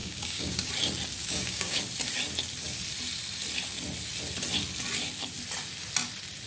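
Flat metal spatula stirring and scraping boiled potato cubes around a kadhai in repeated strokes, over a light sizzle of hot oil as the potatoes fry with cumin. One sharper knock stands out about five and a half seconds in.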